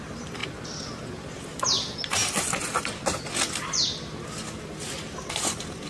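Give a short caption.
Irregular clicks and crackles of boiled prawn shells being peeled by hand, with chewing, and a few bird chirps now and then.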